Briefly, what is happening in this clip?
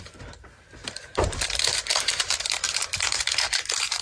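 Foil booster-pack wrapper crinkling as it is torn open and handled.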